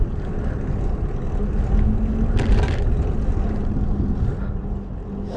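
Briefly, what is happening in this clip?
Riding noise from a moving bicycle: wind rumbling on the microphone and tyre noise on asphalt.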